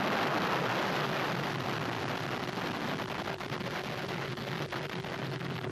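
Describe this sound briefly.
Burya cruise missile's first-stage rocket boosters firing at launch. The sound starts suddenly and loudly with a harsh hiss.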